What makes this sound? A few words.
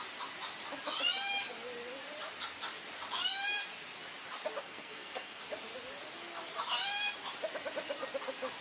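chicken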